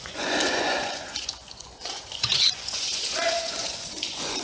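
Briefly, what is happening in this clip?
Leafy bush branches brushing and rustling against the camera and clothing as a person pushes through the undergrowth, with footsteps on leaf litter and twig snaps.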